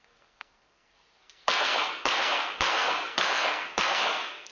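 A five-shot rapid-fire series from a .22 Short rapid-fire target pistol: five sharp shots a little over half a second apart, starting nearly two seconds in, each ringing on in the echo of the indoor shooting hall.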